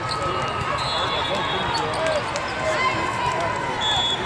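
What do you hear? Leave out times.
Volleyball tournament hall ambience in a large arena: many voices talking and calling at once, balls being struck and bouncing on the court, and repeated short, high referee whistle blasts from the surrounding courts.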